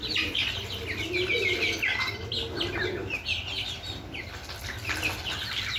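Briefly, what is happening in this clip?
Young chickens peeping over and over in short falling chirps, many birds at once, with a few lower calls underneath.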